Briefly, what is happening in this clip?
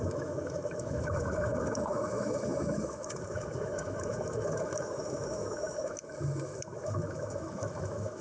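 Underwater ambient noise: a steady muffled rush of water.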